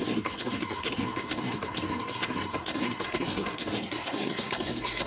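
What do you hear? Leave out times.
Old black 26 HP desi stationary engine running steadily.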